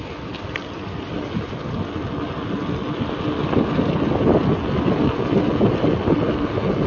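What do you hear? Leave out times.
Rushing noise of riding a bicycle along a paved path: wind on a smartphone's microphone and tyres rolling.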